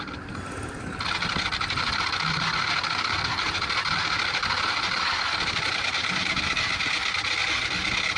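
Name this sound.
wood lathe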